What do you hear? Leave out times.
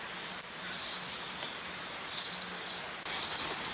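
Forest ambience with a steady high-pitched drone and many short, high bird chirps.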